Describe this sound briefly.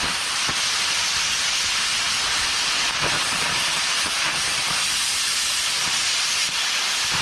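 Oxy-fuel cutting torch running with a loud, steady hiss as it cuts into an auger pilot bit.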